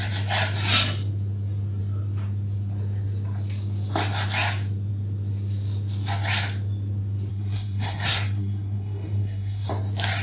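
Kitchen knife slicing a tomato on a wooden cutting board: about half a dozen short cutting strokes, a second or two apart, over a steady low hum.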